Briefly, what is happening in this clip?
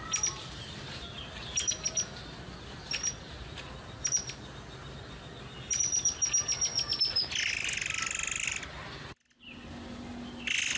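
Murai air singing in a cage.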